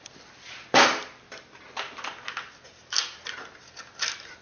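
Steel parts and tools being handled and set down on a steel cart and worktable: a series of sharp clanks and clicks, the loudest about a second in.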